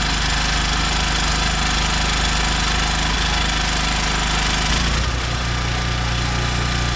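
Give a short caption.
Denyo GE-550 portable generator's small Robin engine running steadily, powering a light bulb.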